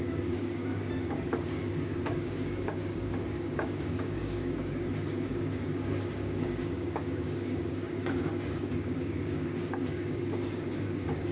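Pork ribs and pineapple simmering in sauce in a pan, bubbling, with a wooden spoon stirring and knocking against the pan now and then as short clicks. Under it runs a loud, steady low hum.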